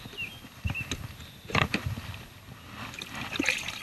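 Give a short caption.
Hard plastic cooler lid being lifted and handled, with several sharp knocks and rattles.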